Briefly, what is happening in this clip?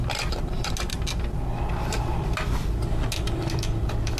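Hard plastic clicking as the joints and wings of a Maketoys Howling Meteor transforming robot figure are worked by hand into a pose: a string of irregular sharp clicks.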